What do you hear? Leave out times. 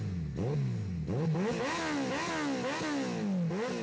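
Several sport motorcycles with aftermarket exhausts revved hard while standing, one after another, beginning with a Kawasaki ZX-14's inline-four through a Brock's Performance exhaust. Quick rising and falling rev blips.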